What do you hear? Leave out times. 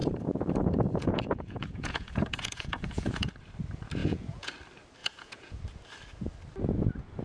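A flock of wild turkeys calling and gobbling, mixed with rustling and knocking noise from the camera moving.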